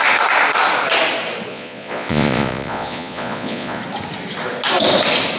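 Table tennis ball clicking off bats and the table, each click echoing in a large sports hall; a single loud thud comes about two seconds in, and quick clicks of a rally start near the end.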